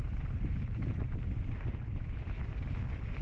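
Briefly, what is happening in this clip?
Wind buffeting an action camera's microphone over the rumble of mountain-bike tyres rolling fast down a loose gravel track.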